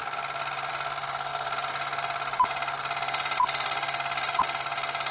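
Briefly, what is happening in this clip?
Film projector running with a steady, fast mechanical clatter.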